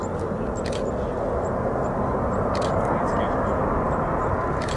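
Airbus A380-861 airliner on final approach with gear down, its four Engine Alliance GP7200 turbofans giving a steady jet rumble with a faint whine, slowly growing louder as it nears. Faint sharp ticks sound about every two seconds over it.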